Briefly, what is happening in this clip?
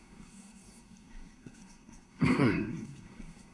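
Marker pen scratching on a whiteboard in short strokes as numbers are written.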